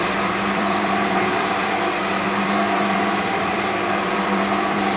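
Stainless steel powder mixer (Mazelar PM-100P) running, its electric motor and agitator giving a steady hum while stirring fine dry powder in the drum, with a faint swish recurring about every second and a half.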